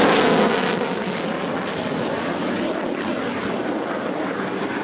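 Single-engine F-16 Fighting Falcon jet climbing away just after an afterburner takeoff. The engine noise is loudest in the first second as the jet passes, then settles into a steady, slightly quieter rush as it pulls away.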